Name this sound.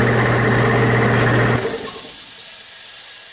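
air compressor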